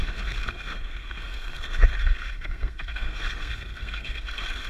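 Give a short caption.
Mountain bike riding down a snowy forest trail, heard from a helmet-mounted camera: a steady rush of wind on the microphone and rumble from the bike, with tyre hiss through the snow.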